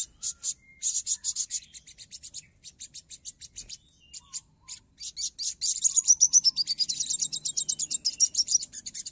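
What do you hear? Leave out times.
Olive-backed sunbird singing.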